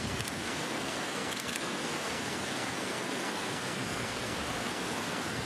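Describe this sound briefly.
River rapids rushing loudly and steadily.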